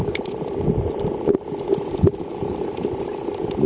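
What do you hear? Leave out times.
Muffled underwater sound picked up by a submerged camera: water churning and sloshing around a snorkeler and swarming fish, with a steady low hum and irregular small clicks and thumps all through.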